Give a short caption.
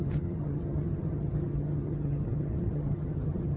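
Steady low drone of an Airbus A320-family jet's cabin at cruise: engine and airflow noise.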